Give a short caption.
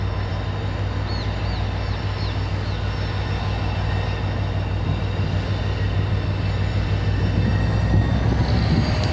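GM/EMD GT22CW diesel locomotive running slowly with a steady low engine rumble that grows louder as it approaches and passes.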